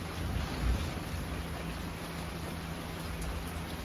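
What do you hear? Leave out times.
Steady rain with rolling thunder.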